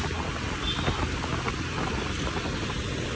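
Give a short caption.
Wind rushing over the microphone with the steady running and road noise of a motor scooter riding through city traffic.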